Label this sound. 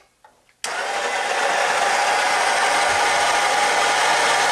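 coffee grinder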